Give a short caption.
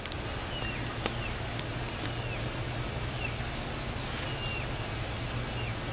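Small birds chirping again and again over a steady low hum, with a few sharp crackles as straw and wood kindling catches fire in a clay earth oven.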